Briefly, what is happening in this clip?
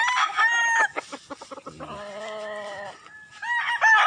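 Gamefowl roosters crowing.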